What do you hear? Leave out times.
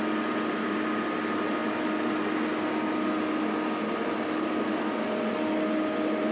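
Engine of a heavy logging machine working in the woods.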